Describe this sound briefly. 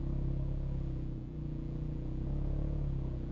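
2021 Polaris 570's single-cylinder engine running steadily under way, its note shifting slightly with the throttle.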